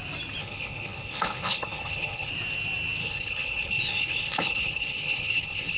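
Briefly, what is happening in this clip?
Cleaver knife chopping okra on a wooden cutting board.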